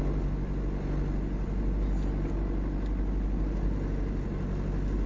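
Chevrolet Kadett's engine idling steadily, heard from inside the cabin as a low, even hum.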